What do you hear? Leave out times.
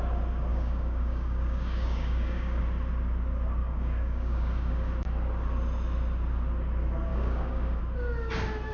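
Ice-rink ambience: a loud, steady low hum with faint distant voices and skating sounds on the ice.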